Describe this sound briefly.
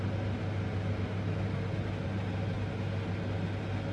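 Prawns sizzling in oil in a frying pan over a steady low hum, with a few light knocks.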